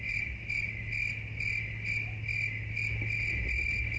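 Crickets chirping faintly: a steady high trill that pulses about two or three times a second.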